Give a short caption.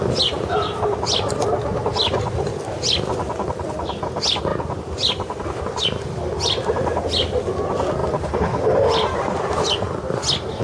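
Outdoor birdsong.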